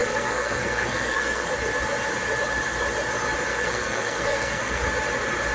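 Hair dryer running steadily: a constant rush of blown air with a thin, steady whine from its motor and fan.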